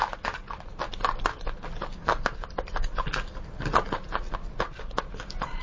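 Close-miked crunching of a slate pencil being bitten and chewed: an irregular run of sharp, crackly crunches, several a second.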